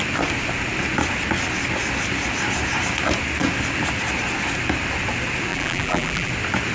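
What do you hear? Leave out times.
Wacom pen nib tapping and stroking on the screen of a Cintiq 21UX pen display while sketching.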